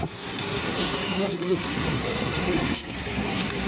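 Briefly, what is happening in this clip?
Engines of a slow-moving convoy of Mahindra Scorpio SUVs running as they pull up, under indistinct voices of people standing around.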